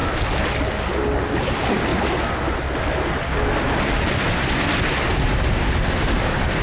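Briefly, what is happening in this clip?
Water rushing and splashing along the hull of a Beneteau First 265 sailboat under sail, with wind buffeting the microphone.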